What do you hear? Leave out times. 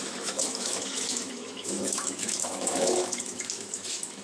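Kitchen tap running, water splashing into a cup.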